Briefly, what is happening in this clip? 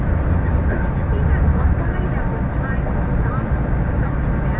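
Steady road and engine noise heard from inside a car cruising at highway speed: an even low rumble of tyres and drivetrain.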